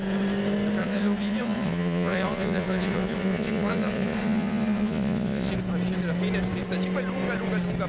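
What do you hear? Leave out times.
Skoda Fabia R5 rally car's turbocharged four-cylinder engine pulling hard, heard from inside the cabin.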